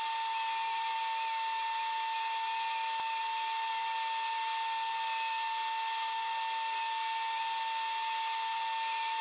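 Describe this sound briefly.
Die grinder with a 2-inch grinding disc running at high speed, grinding down weld in an inside corner of steel tubing: a steady high-pitched whine with a hiss over it and no change in pitch.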